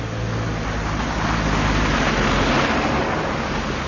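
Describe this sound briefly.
A car driving on a snowy road: tyre and road noise over a low engine drone.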